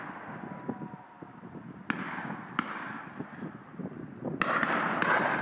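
Shotguns firing: about six shots at irregular intervals, some in quick pairs, each with a long echoing tail.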